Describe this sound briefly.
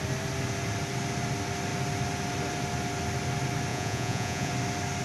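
A click.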